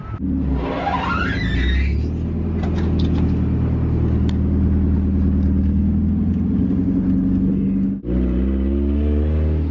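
Mazda Miata's four-cylinder engine pulling the car along, heard from inside the cabin. It runs at a steady pitch, drops out briefly near the end as a gear is changed, then climbs in pitch as the car accelerates again.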